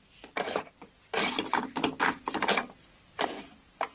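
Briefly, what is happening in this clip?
Hands handling the plastic door and front panel of a Miele toy washing machine: bursts of clicking, knocking and rubbing come in short clusters, with no motor running.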